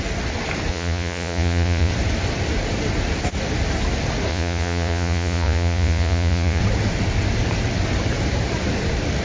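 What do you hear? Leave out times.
Steady outdoor ambience of a city riverbank: a hiss of flowing water over a low rumble of distant road traffic.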